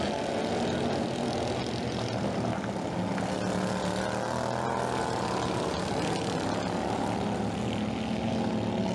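A pack of racing lawn tractors running hard, several small engines overlapping, their pitches rising and falling.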